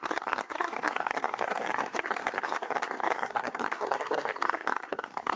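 Audience applauding: a few seconds of steady clapping that stops near the end.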